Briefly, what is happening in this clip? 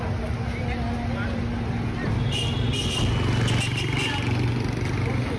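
Street traffic: vehicle engines running nearby with a steady low hum, under faint voices.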